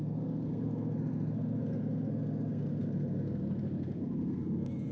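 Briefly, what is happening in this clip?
Toyota 1UZ-FE V8 test engine on an engine stand with no exhaust fitted, starting from cold.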